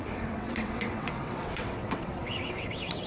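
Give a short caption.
A run of irregular sharp clicks and ticks.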